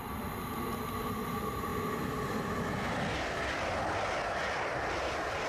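ICE high-speed electric train approaching and passing at speed: a steady rush of air and wheel noise that swells about two and a half seconds in as the train draws level and goes by.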